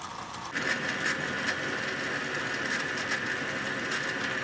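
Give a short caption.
Drill press running with a 1/4-inch bit, boring through two pieces of wood taped together.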